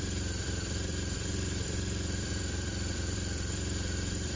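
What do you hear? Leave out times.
Four-carburetor, four-cylinder motorcycle engine running steadily at about 3,000 rpm, with its carburetors hooked to a vacuum synchronizer.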